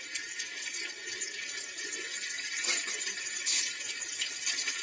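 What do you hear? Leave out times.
Green chillies, mustard seeds and cumin sizzling in hot oil in a small tempering pan.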